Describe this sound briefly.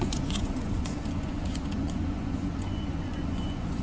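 Steady low rumble of a car idling, heard from inside the cabin, with scattered light clicks and rattles of things being handled.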